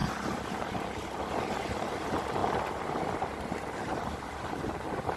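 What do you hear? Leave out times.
Riding a motorcycle: steady engine running with wind rushing over the microphone.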